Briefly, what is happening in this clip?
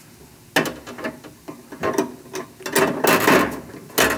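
A screw being driven into a vending machine's sheet-metal panel by hand: a few light clicks.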